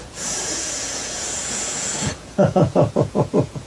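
A woman's long, deep breath in for about two seconds, then a quick run of about eight loud 'ha-ha' laughing pulses, each dropping in pitch: the breathe-in, laugh-out cycle of laughing yoga.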